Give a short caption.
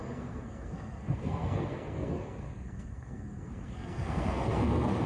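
Surf washing onto the shore in slow repeating swells, with wind on the microphone.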